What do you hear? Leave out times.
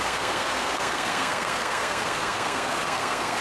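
Heavy rain pouring onto a flooded street: a steady rush of falling and running water.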